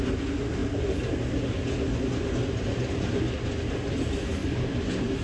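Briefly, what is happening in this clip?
A train running along the track, heard from on board: a steady, loud rumble of wheels on rails.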